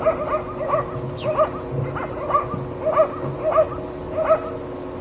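A dog barking in a run of about a dozen short yaps, singly and in pairs, stopping about a second before the end. A steady low hum runs underneath.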